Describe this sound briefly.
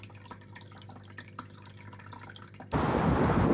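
Aquarium pump running.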